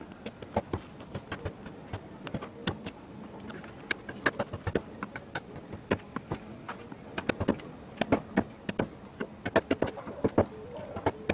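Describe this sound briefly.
Hand-pushed #5 carving gouge, 25 mm, slicing into a wooden panel: irregular sharp clicks and snaps as the edge bites and chips break away.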